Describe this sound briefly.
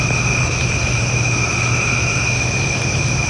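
Crickets and other insects trilling steadily in two high unbroken tones.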